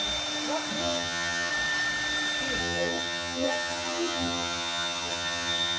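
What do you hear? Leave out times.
Two HSD spindles of a double-head CNC wood router running with a steady high whine as their bits cut grooves in hardwood beams, with a continuous cutting hiss.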